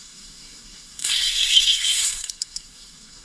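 Spinning reel being cranked to wind in a hooked fish, a small catfish: one whirring run of the reel gears for about a second and a half in the middle, its pitch wavering with the cranking speed.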